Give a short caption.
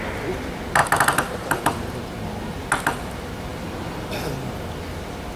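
Table tennis ball clicking on hard surfaces.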